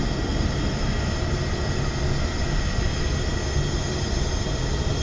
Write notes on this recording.
This recording was set on a front porch of a house in Iowa City on the queiter part of town at midnight. It captures some late-night people out and about in the city of Iowa City.